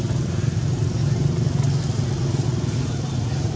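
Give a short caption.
A motor running steadily in a low, even drone.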